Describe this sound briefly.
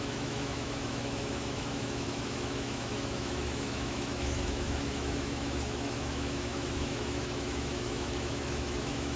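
Water trickling and splashing steadily down a tiered stone fountain into its bowls, over a steady low hum.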